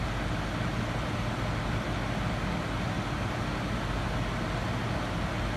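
Steady low rumble and hiss of machinery-like background noise, unchanging throughout.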